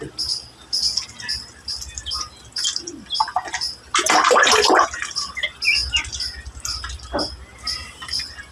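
Ducklings peeping, short high chirps repeating a couple of times a second, with a brief loud burst of splashing water about four seconds in.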